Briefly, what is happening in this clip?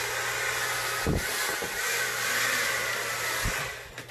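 Hair dryer blowing.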